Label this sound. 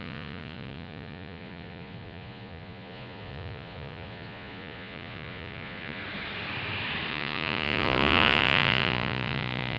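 engine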